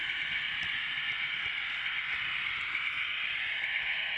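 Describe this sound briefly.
OO gauge model locomotive running along the track, heard close up from the moving train: a steady whirr of the electric motor and gears with the wheels running on the rails.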